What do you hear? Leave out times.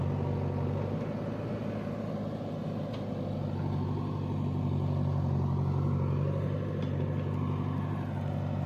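Heavy diesel engine of a tractor or backhoe loader running steadily under way.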